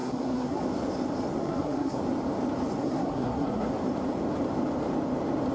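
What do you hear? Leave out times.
BR Standard 4 2-6-4T steam tank locomotive approaching and passing with a train of coaches, the carriage wheels clattering over the rail joints as they go by.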